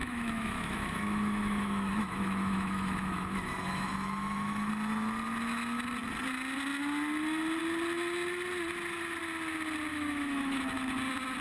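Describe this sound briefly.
Sport motorcycle engine running hard on a racetrack, heard up close at the carbon exhaust muffler, with a rush of wind and road noise.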